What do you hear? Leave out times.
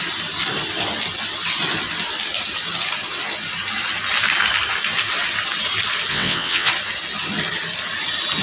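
A steady hiss under the cooking.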